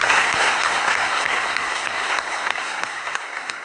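Audience applauding, dense clapping with a few sharp single claps standing out, growing steadily quieter and dying away.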